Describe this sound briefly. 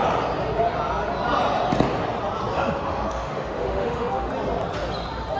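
Celluloid-type table tennis ball clicking off bats and the table in a rally, a few sharp clicks at irregular spacing. Steady chatter of voices fills the hall.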